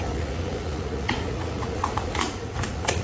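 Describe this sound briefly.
Steady rush of water from a pond waterfall spilling into a koi pond, over a low steady hum.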